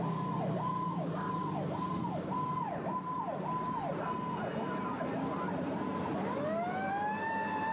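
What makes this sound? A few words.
siren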